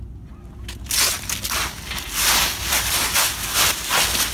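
Footsteps crunching through dry fallen leaves, starting about a second in, with a crunch roughly every half second.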